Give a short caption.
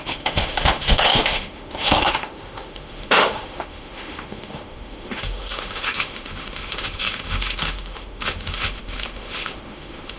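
Cardboard trading-card box being torn open and its foil-wrapped packs handled.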